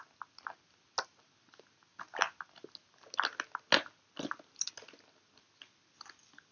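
A clear strap being clipped onto a holographic plastic shell-shaped handbag: scattered crinkles of the shiny plastic and small clicks of the strap's clasp.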